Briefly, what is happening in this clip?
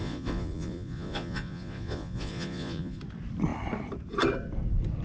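Small clicks and rattles of hands working at a bicycle's handlebars and a fishing rod.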